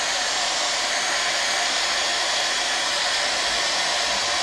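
Heat gun blowing steadily, shrinking high-temperature heat-shrink sleeving onto a wiring loom.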